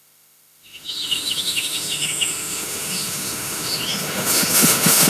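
Silence for about a second and a half, then soundtrack forest ambience fades in with birds chirping. Near the end a run of regular thumps, a little more than one a second, grows louder.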